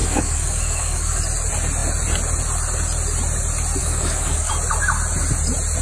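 A steady, high-pitched insect drone from the surrounding bush, with a few faint short chirps about four and a half seconds in.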